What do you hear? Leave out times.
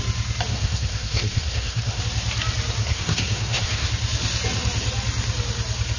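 Fish sizzling on the grate of a charcoal-fired clay tandoor, with a few light metal ticks as the pieces are turned with tongs and a spatula. A steady low throbbing hum runs underneath throughout.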